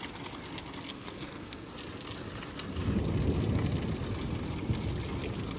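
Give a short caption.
Steady heavy rain falling on a street and parked cars, an even hiss.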